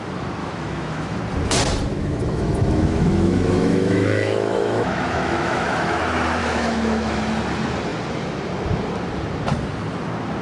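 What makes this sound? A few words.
traffic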